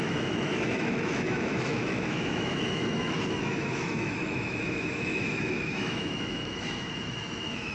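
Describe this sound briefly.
New York City subway train of R160 cars pulling into an underground station.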